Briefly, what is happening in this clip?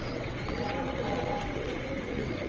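Domestic pigeons cooing, a continuous run of overlapping wavering coos from several birds.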